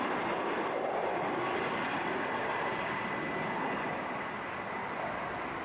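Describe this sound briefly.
Jet airliner engines at takeoff power: a high whine that falls slowly in pitch over a steady rumble and hiss.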